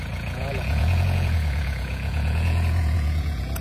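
Toyota pickup truck's engine running steadily. About half a second in, its low note gets louder and holds there, as if the engine is being given more throttle or put under load.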